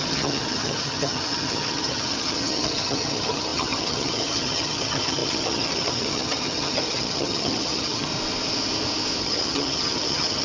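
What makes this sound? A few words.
vacuum cleaner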